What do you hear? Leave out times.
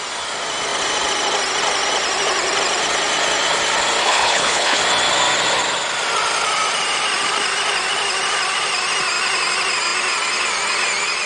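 Electric motors and plastic gearing of a large Lego Technic RC snow blower whining as it drives and spins its blower through snow, the pitch wavering with the load. The motors are straining in the cold.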